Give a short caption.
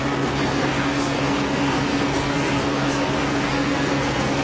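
A steady low mechanical drone that does not change, with a few faint short clicks scattered through it.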